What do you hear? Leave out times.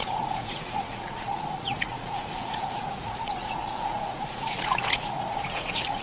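African buffalo wallowing in mud: soft wet squelches and drips of mud, over a steady background hum.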